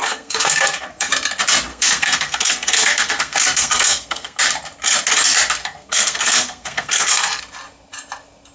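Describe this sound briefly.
Lever-lock impression tool being turned and rocked in the keyhole of a CR Serrature lever lock.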